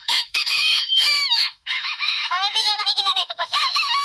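Roosters crowing: one long crow, then several more crowing over one another at different pitches.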